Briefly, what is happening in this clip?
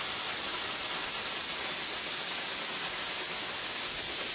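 Dry ice blaster nozzle blasting compressed air and dry ice pellets at a floor to strip off chewing gum.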